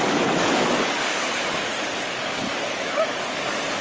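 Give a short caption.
Ocean surf from a waist-high typhoon swell breaking on a sandy beach.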